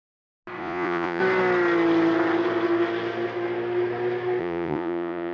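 Race car engine running at high revs with a steady, slightly falling note. It cuts in abruptly just under half a second in and fades out at the end, with a short click about four and a half seconds in.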